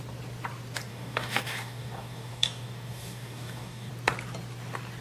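A few light clicks and taps of tableware and a plastic takeout sushi tray being handled, over a steady low hum.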